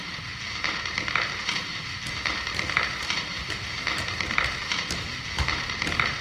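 Dance soundtrack of crackling, rain-like static noise with a soft regular pulse about twice a second.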